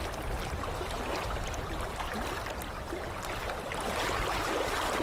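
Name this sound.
waves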